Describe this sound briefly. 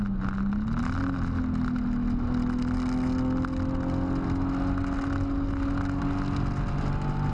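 BMW E36 328i's straight-six engine under full throttle, heard from inside the cabin. It climbs in pitch through the gears.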